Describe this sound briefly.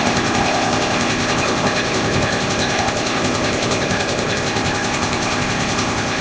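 Line-O-Matic book sewing machine running at speed: a fast, steady mechanical clatter of rapidly repeating strokes that keeps on without a break.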